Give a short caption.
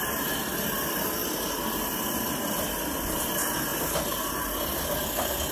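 Small Regner Vincent live-steam locomotive running under steam with a steady hiss, its burner and steam supply turned up to haul a long train of wagons rolling over the track.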